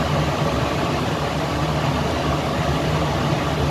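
Steady low mechanical hum with a faint hiss, unchanging throughout, like a motor or fan running.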